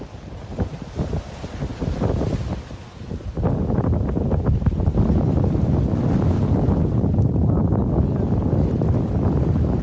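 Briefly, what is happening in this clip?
Ocean surf washing over rocks at the shoreline, with wind buffeting the microphone.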